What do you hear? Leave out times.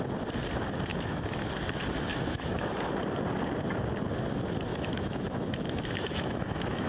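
Hurricane-force storm wind buffeting the microphone in a steady loud rush, over choppy, wind-whipped lake water.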